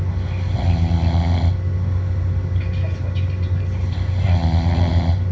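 A sleeping person snoring, two snores about four seconds apart, each lasting about a second.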